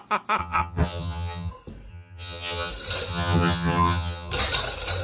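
Someone laughing in a quick run of about eight 'ha's lasting about a second, followed by a sharp knock. Then a steady noisy background with a few sharp clicks.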